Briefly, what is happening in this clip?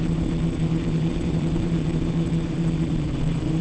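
Quadcopter's electric motors and propellers buzzing at a fairly steady pitch.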